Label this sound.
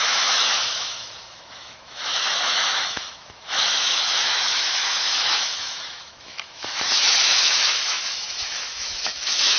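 leaves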